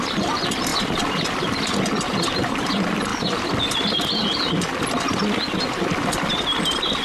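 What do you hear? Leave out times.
A thin stream of water splashing into a shallow pool, a steady patter with many small drips, while birds chirp a few times over it.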